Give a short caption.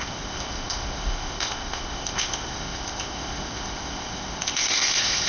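Small crisp crunches of a chocolate-coated Pocky biscuit stick being bitten and chewed.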